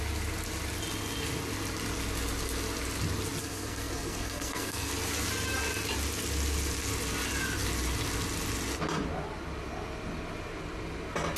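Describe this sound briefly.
Chicken leg pieces frying in masala in a stainless steel pan, sizzling steadily while a perforated steel spoon stirs them, with a few sharp clinks of the spoon against the pan.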